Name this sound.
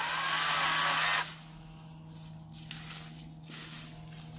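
chainsaw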